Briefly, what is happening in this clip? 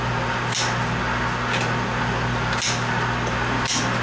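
Kitchen scissors snipping kimchi in a bowl.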